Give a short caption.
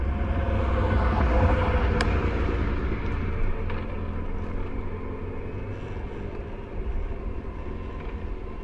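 A motor vehicle passes by.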